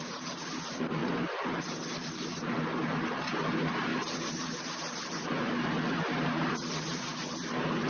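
Gravity-feed air spray gun hissing as it sprays ceramic coating, in four short bursts about a second long with pauses between, over a steady low hum.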